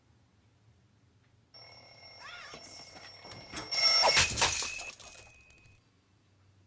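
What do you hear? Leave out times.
A sharp thunk.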